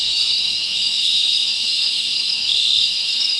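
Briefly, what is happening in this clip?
Steady, dense chorus of insects, a continuous high-pitched trilling with fine rapid pulsing.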